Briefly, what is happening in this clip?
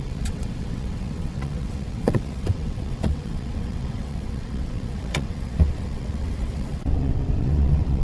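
Car driving on a rough mountain road, heard from inside the cabin.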